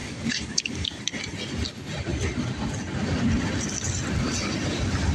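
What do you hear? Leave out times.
Freight train rolling past close by: a steady rumble of steel wheels on rail.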